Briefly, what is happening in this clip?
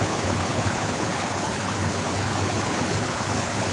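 Water pouring from a concrete outflow into a shallow, muddy stream: a steady rushing splash that holds level throughout.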